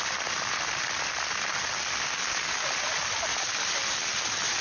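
Water fountain jets spraying and splashing steadily, a continuous rushing hiss.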